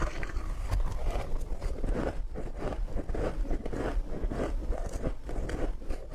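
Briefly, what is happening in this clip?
Shaved ice being chewed close to the microphone: a dense, continuous run of small crunches and crackles as the ice breaks up in the mouth.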